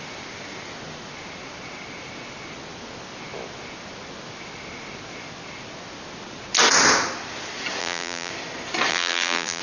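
Bear compound bow held at full draw in low room tone, then shot about seven seconds in: two sharp cracks in quick succession, the string's release and the arrow striking the target, with a short ringing tail. A brief rustle of clothing follows near the end as the bow is lowered.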